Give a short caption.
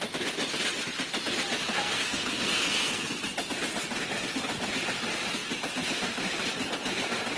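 A Pakistan Railways express passenger train's coaches run past close by at speed, with a steady, loud rumble and clatter of steel wheels on the rails.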